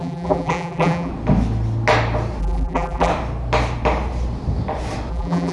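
About a dozen irregular knocks and clicks of objects being handled, the loudest a little past one and a half seconds in, over a steady low hum.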